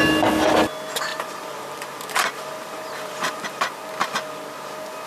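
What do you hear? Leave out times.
Light clicks and small knocks from a Makita cordless circular saw being handled while its blade depth is set.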